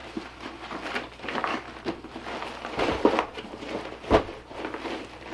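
Folded 1000D nylon tactical vest being unfolded and handled, its stiff fabric rustling and scraping in irregular strokes, with a single thump about four seconds in.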